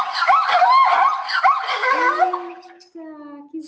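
Zebra calling: a fast run of high, yelping barks that fades out about two and a half seconds in.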